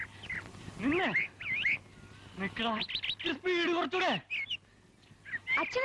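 A person's voice calling out in short drawn-out phrases, rising and falling in pitch, with small birds chirping in short quick notes.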